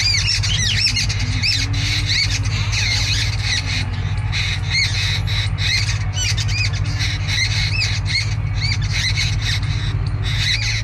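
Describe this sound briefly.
Birds calling in the trees: many short, arched, high-pitched chirps and squawks, repeating over and over, over a steady low hum.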